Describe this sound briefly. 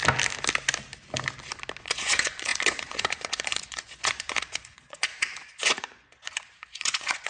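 Lux Purple Lotus soap wrapper being unwrapped by hand, a long run of crinkling and tearing as the wrapper is peeled off the bar.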